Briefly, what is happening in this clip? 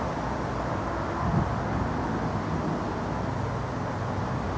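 A passing road vehicle.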